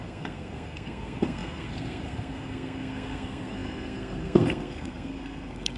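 Steady low room hum with a faint held tone through the middle, and two short knocks, about four and a half seconds in and again near the end.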